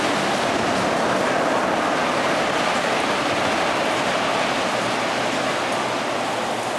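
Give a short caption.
Siemens ER20 diesel-electric locomotive passing close by along a station platform: a steady rushing roar of engine and wheels on rail.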